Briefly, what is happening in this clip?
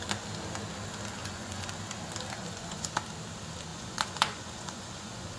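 Fried potatoes and scrambled egg sizzling in a frying pan, with scattered pops and crackles.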